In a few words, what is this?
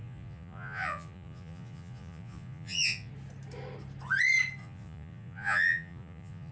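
parrot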